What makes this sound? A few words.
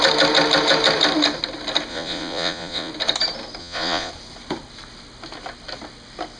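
sewing machine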